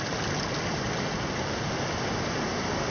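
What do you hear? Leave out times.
Fast mountain river rushing over rocks and boulders, a steady loud rush of water.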